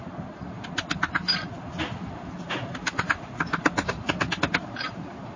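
Small shoemaker's hammer tapping a glued suede lining down onto a leather chappal footbed: quick runs of light taps, several a second, with short pauses between runs.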